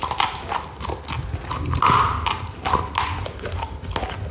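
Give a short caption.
Green slime squeezed out of a plastic container and worked by hand, making dense wet crackling, squishing and popping.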